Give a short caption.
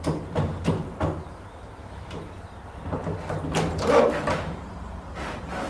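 Heavy metal-on-metal clunks and knocks from a tractor's front axle beam being shifted and worked into its mounting bracket on a jack.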